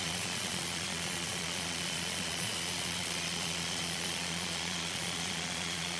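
Engine and propeller of a Piper light plane droning steadily as heard inside the cockpit on final approach to landing, with a thin high whine over the drone.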